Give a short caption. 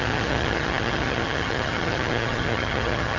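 JR 701 series electric multiple unit pulling away and running off into the distance.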